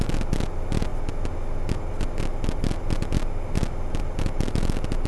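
Light aircraft cabin noise picked up by a microphone stuffed inside a headset earcup: a low, rumbly, farty drone, almost like a top-fuel dragster, with irregular crackles throughout. The rumble is an artifact of the in-earcup recording and was not heard in the headset itself.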